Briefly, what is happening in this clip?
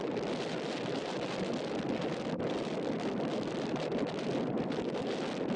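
Steady rush of wind buffeting the microphone at the side window of an off-road vehicle driving across desert sand, with the vehicle's running noise underneath.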